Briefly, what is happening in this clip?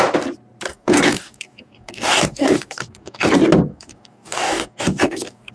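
Plastic shrink wrap crinkling and tearing as a sealed cardboard hobby box of trading cards is unwrapped, with the boxes knocking and sliding on a tabletop. The sounds are irregular, with short knocks mixed with longer crackly rustles.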